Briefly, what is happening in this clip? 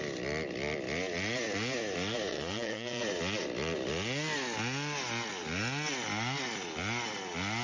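Two-stroke chainsaw cutting into a tree stump, its engine pitch dropping and rising again over and over as it bogs down in the cut and revs back up.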